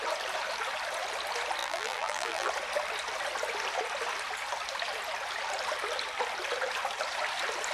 Lithuania, Utena, at the tube
November 2011